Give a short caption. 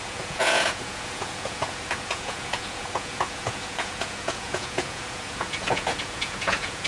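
A dry, scuffed-up flat watercolour brush, its hairs splayed, dabbing lightly and repeatedly on paper to stipple leaves.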